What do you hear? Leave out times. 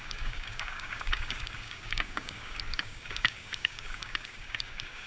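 Trek Stache 7 mountain bike ridden over a rocky dirt trail: tyres rolling over dirt and gravel, with many small clicks and knocks as the bike rattles over rocks, and wind on the microphone.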